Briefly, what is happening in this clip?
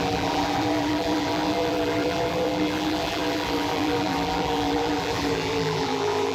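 Pickup truck engine at full throttle pulling a weight-transfer sled.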